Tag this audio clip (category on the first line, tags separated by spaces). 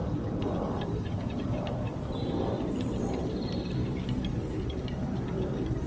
Soundscapes > Nature
alice-holt-forest artistic-intervention data-to-sound Dendrophone field-recording modified-soundscape phenological-recording raspberry-pi weather-data